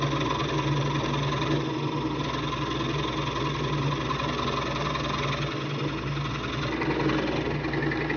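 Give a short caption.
Homemade bench drill press, driven by a washing-machine motor through a belt, running steadily while an 18 mm spade bit bores into a thick block of wood.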